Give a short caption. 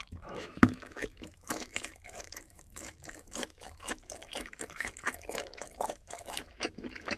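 Close-miked chewing of a large kielbasa-style sausage: a dense, continuous run of wet mouth clicks and smacks.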